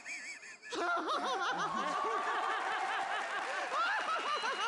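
A single high-pitched giggling laugh, then about a second in a studio audience breaks into loud laughter that carries on.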